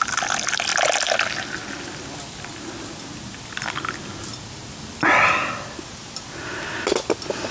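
Coffee poured from a small metal pot into a cup: a splashy pour in the first second or so, then fainter trickles. A few sharp knocks near the end.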